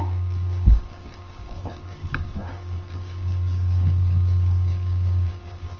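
A steady low hum, with a brief falling squeal near the start and a low thump about half a second in.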